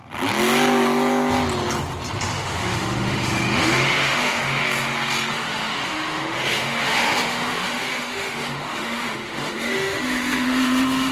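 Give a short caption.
Monster truck engines revving hard in a string of throttle bursts, the pitch climbing and falling with each and breaking off suddenly between them.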